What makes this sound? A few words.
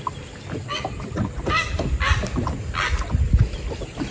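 bird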